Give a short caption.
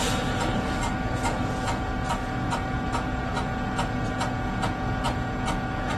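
A 3.5-inch floppy drive in a 1999 Dell Dimension XPS T550 reading a disk.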